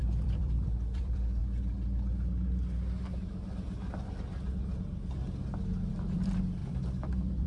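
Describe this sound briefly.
Range Rover P38's 4.6-litre V8 engine running steadily at low revs under load as the truck crawls up a rocky track, heard from inside the cabin. Occasional knocks come from the tyres and suspension working over the rocks.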